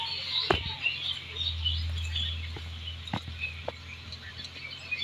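Small birds chirping faintly in the background, with a few sharp clicks about a second in and again around three and a half to four seconds, over a steady low hum.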